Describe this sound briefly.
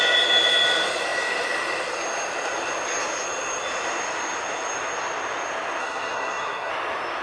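Double-stack intermodal well cars rolling away around a curve.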